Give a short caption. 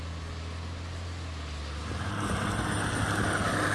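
Steady hum of heavy diesel machinery.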